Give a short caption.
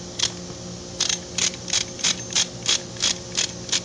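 Orange lever chain hoist being pumped by hand.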